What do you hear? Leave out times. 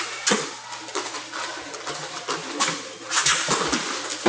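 Two grapplers in gis moving on a training mat: cloth rustling and scuffing in repeated short bursts.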